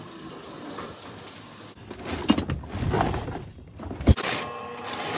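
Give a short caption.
Drain cleaning machine running, its coiled steel snake cable rasping and rattling as it spins.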